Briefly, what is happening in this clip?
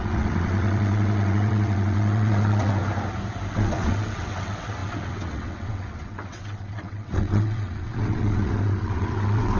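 Heavy diesel engine of earthmoving machinery running.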